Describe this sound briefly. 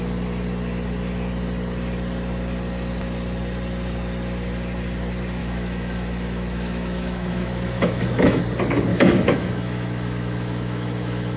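Aquarium equipment running with a steady low hum and a faint trickle of water.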